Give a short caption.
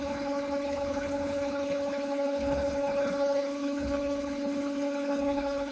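Hydraulic press pump motor running with a steady hum while the ram holds a steel jack stand under more than five tonnes of load. Irregular low rumbling comes and goes beneath the hum, with no cracks or bangs.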